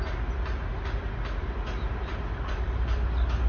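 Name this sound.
diesel engine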